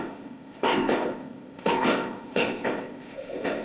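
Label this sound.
badminton racket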